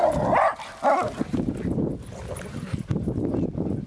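A dog giving a few short barks in the first second and a half, followed by low rumbling noise.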